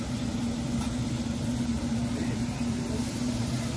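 Meat and vegetables sizzling on a hibachi teppanyaki griddle as the chef works them with a spatula, over a steady low hum from the ventilation hoods above the grill.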